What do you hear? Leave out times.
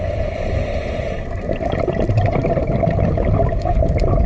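Underwater sound from a scuba diver's camera: a steady watery rush with gurgling exhaled regulator bubbles now and then.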